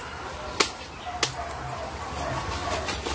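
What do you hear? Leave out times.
Three sharp snaps, unevenly spaced.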